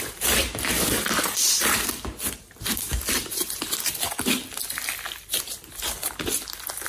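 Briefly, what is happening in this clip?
Large lump of glossy slime being squeezed, kneaded and pressed by hand, giving sticky squishing and popping with many small clicks in uneven bursts.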